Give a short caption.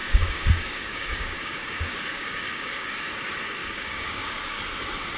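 Steady rush of whitewater pouring through a narrow river chute.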